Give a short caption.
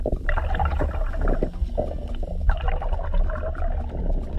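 Muffled underwater water noise from a camera held below the surface: a steady low rumble.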